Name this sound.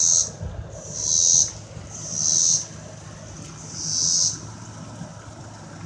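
cicada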